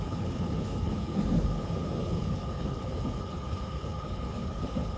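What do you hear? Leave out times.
Running sound inside a JR Kyushu 813-series electric train's motor car at speed: rumble of wheels on rail with a steady whine from the inverter and traction motors.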